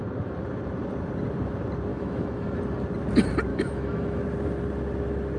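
Steady road and engine noise heard inside a car cruising on a highway, with a constant low hum. There is a brief cluster of clicks about halfway through.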